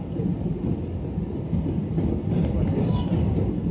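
Jet airliner cabin noise heard from a window seat over the wing: the steady low rumble of the engines and rushing air during the descent to land.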